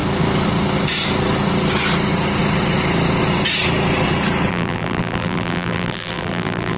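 Small diesel engine of a wheeled concrete mixer running steadily, turning the drum. About six short, sharp scrapes of shovels are heard as the drum is loaded.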